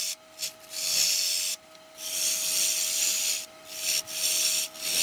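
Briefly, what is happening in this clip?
Wood lathe starting up and running with a steady motor whine, while a turning tool cuts the face of a spinning cherry platter blank.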